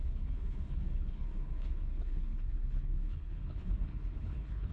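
Car running at low speed in town traffic, heard from inside the cabin: a steady low engine and road rumble.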